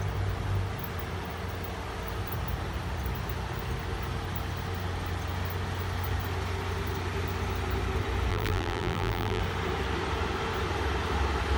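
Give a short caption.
2005 Toyota Hilux ute idling while parked: a steady low engine hum with a constant higher drone over it.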